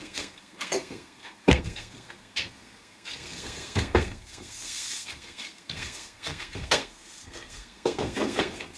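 Knocks, thumps and scrapes of a loose plywood lining panel being handled against the bare sheet-metal walls and floor of an empty van's load area. The loudest knock comes about one and a half seconds in, a scrape follows about four and a half seconds in, and there is a cluster of knocks near the end.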